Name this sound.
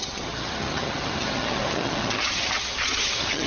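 hammer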